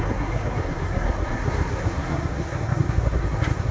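Suzuki Gladius 400 motorcycle's V-twin engine running at low speed, its beat steadying about three seconds in.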